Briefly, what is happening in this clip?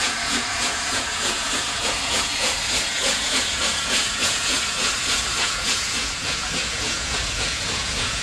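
LNER Peppercorn A1 three-cylinder Pacific steam locomotive 60163 Tornado pulling away with its train.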